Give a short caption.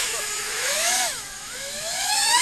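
5-inch FPV quadcopter's brushless motors and tri-blade props whining at takeoff.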